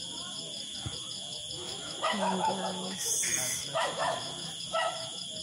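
Night insect chorus: crickets trilling steadily at a high pitch, one of them in an even pulse. From about one and a half seconds in, a handful of short, louder sounds stand out over it.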